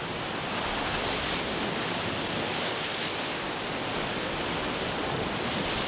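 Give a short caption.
Steady rush of ocean surf breaking and washing, with wind buffeting the microphone.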